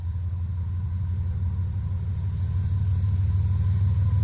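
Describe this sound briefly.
Diesel freight locomotives approaching on the main line: a steady low engine rumble that grows louder as they near.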